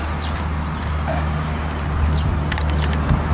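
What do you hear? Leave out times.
Outdoor ambience in a grassy field.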